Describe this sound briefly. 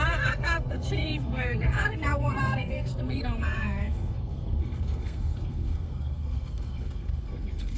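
Steady low rumble of a car heard from inside its cabin.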